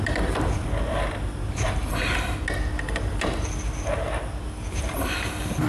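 Scattered metal clicks and taps from a wrench tightening the clutch pressure-plate spring bolts on a Hero Glamour motorcycle's open clutch. About five seconds in, the bike's single-cylinder engine comes in suddenly, much louder, running steadily.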